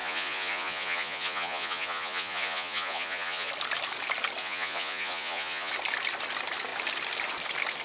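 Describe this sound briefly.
Copper tree water feature running: many thin streams of water fall from its water-fed copper leaves, making a steady trickling and splashing.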